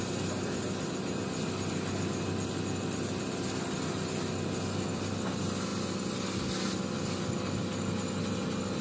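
Electric shoe-polishing machine's motor running steadily, its spinning buffing wheel working wax into a leather shoe held lightly against it.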